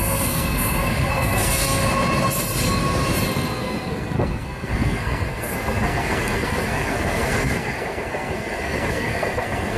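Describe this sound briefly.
Indian Pacific passenger train passing close by at speed, its stainless-steel carriages rumbling and clattering over the rails with a steady high wheel squeal.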